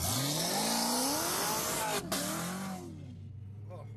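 V8 cars at full throttle: the engine note climbs steeply, breaks around two seconds in, then drops in pitch as they pass and pull away. A low steady engine drone is left near the end.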